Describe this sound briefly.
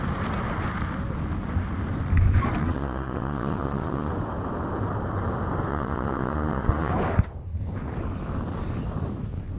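Wind buffeting the action camera's microphone in paraglider flight: a loud rushing rumble that swells and dips in gusts.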